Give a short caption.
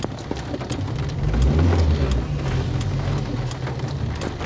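Rain drumming on a car's windshield and roof as dense patter and hiss, over the low rumble of the car's engine and tyres on the wet road.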